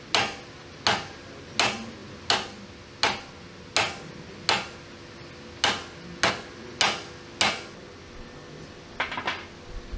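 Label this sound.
hammer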